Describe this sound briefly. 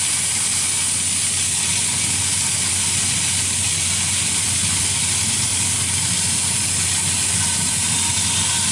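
Skewered meat seekh kebabs sizzling in a lightly oiled frying pan over a medium gas flame, a steady even hiss.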